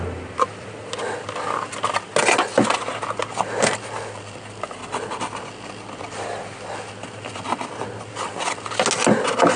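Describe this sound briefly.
Scattered small workbench sounds: a craft knife cutting book cloth against a steel ruler, with light clicks and scrapes as the ruler and board are moved and the cloth rustles.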